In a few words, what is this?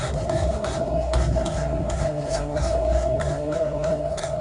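paintbrush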